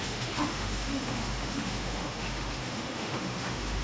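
Steady rain, an even hiss with no distinct drops or knocks.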